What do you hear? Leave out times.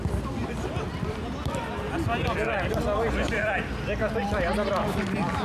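A football kicked on an artificial-turf pitch during a small-sided match.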